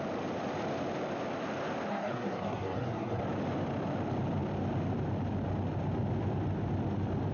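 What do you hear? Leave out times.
The four Wright R-3350 radial engines of a Boeing B-29 Superfortress running on the ramp just after start-up: a loud, steady drone of engines and propellers.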